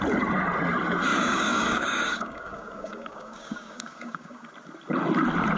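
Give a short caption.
Underwater breathing through a scuba regulator: long stretches of exhaled bubbles gurgling.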